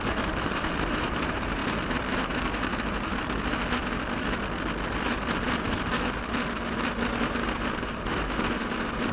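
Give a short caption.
Wind rushing over the microphone of a bike-mounted camera while riding along a road.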